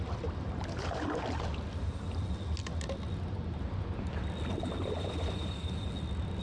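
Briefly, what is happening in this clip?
Water splashing in two short bursts.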